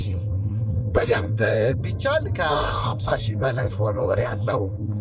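A man's voice, some of it on long held notes, over the steady low rumble of a moving car heard from inside the cabin.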